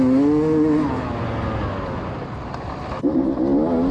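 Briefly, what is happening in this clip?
Off-road motorcycle engine revving up and down as the throttle is worked, its pitch wavering.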